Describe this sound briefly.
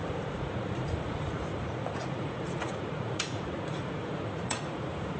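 Metal spatula stirring and scraping thick masala paste in a metal kadhai over a steady frying sizzle, with a few sharp clinks of the spatula against the pan.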